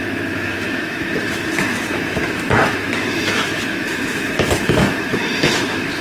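Kitchen knife chopping frozen-solid fish cake sheets on a plastic cutting board: about half a dozen sharp knocks spread over a few seconds, the loudest about two and a half seconds in.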